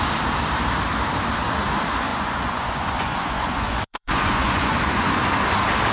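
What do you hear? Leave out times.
Road traffic.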